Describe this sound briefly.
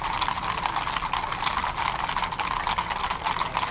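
Hooves of many shod cavalry horses walking on an asphalt street: a dense, overlapping clatter of clip-clops.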